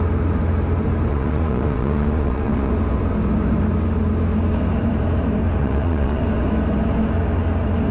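Steady drone of a Diamond DA40's 180 hp Lycoming IO-360 four-cylinder engine and propeller, heard from inside the cabin during the climb after takeoff. The drone drops in loudness just after the start, then holds even.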